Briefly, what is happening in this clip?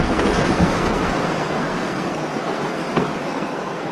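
Fast, shallow river water rushing and splashing around a moving canoe.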